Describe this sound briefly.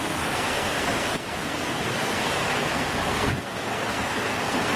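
Heavy tropical rain pouring down in a loud, steady hiss, with strong wind tossing palm fronds and trees.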